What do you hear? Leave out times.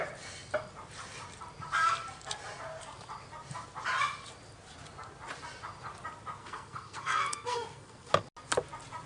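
Chickens clucking on and off in the background, a dozen or so short calls at irregular intervals.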